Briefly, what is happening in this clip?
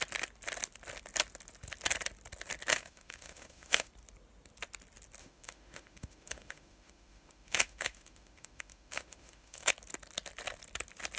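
Plastic 3x3 Rubik's cube being turned by hand.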